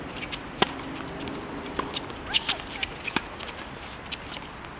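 Tennis ball struck by rackets in a rally: a serve about a second in, the loudest hit, then three more sharp pops roughly a second and a half apart.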